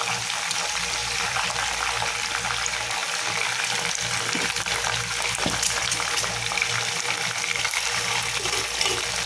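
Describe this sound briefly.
Chicken pieces deep-frying in hot oil in a stainless steel pot, a steady sizzle that runs without a break.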